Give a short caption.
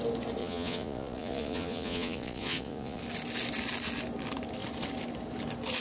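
Plastic laundry-detergent sachets being handled and stood up in a plastic organizer tray: light crinkling and rustling.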